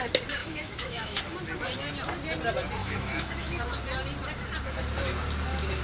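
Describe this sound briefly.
Clinks and scrapes of metal utensils on the thick pancake pans while martabak manis is being topped.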